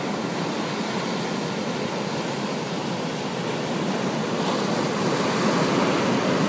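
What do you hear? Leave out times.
Ocean surf breaking just offshore and washing up the sand in a continuous rush that swells and eases as each set of waves comes in.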